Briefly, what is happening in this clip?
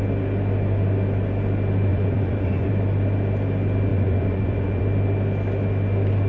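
Inside an E3 series Yamagata Shinkansen car as it runs away from the station: a steady low hum with a thin, steady high tone over it.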